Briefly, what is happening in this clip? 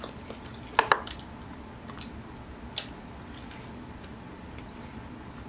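A person chewing and eating a chicken wing up close, with scattered wet mouth clicks and smacks.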